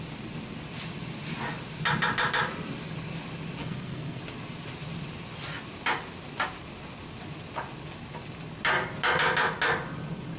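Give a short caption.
Black beans sizzling on a hot Blackstone steel griddle while a metal masher pounds them.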